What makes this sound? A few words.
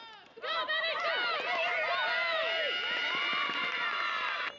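cheering voices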